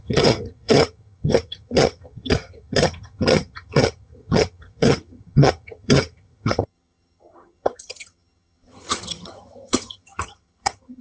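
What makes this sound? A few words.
chewing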